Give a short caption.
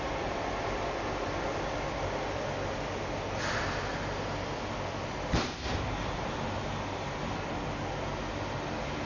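Steady rushing air and machinery noise of an automatic electrostatic enamel powder coating line, with a low hum underneath.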